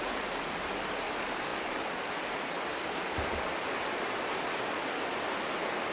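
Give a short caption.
River water rushing steadily over a trout stream's bed, an even hiss of flowing water.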